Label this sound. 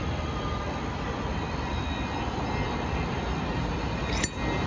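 lighter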